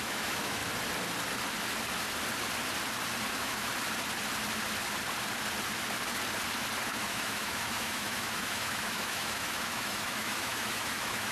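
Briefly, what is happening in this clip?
Fountain water splashing steadily into its basin, falling from a raised bowl and a ring of small arching jets.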